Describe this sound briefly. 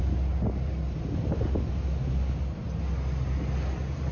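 Boat engines running steadily as the boat travels at about 15 mph, a low drone under heavy wind buffeting the microphone and water rushing in the wake. A few light knocks can be heard now and then.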